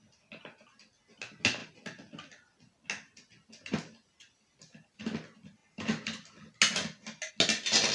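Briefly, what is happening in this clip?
Irregular clicks, knocks and scraping of hard plastic as a fan-type LED bulb's white plastic housing and folding blades are handled and taken apart.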